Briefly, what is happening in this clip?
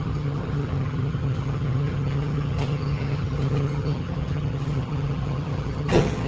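Kawasaki Nippon Sharyo C751B metro train standing at the platform: a steady drone with a low hum that holds one pitch.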